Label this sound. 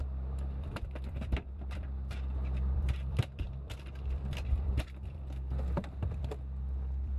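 fish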